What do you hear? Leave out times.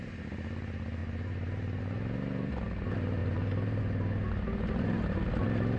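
Enduro motorcycle engine running under way, its pitch rising and dropping back several times as it accelerates and changes gear, growing steadily louder.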